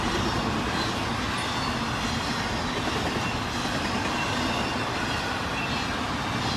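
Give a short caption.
Freight train boxcars rolling past at speed.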